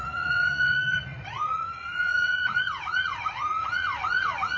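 Emergency vehicle siren, loud. It gives two rising wails, then switches to a fast yelp of quick up-and-down sweeps, about two or three a second, and starts a rising wail again near the end.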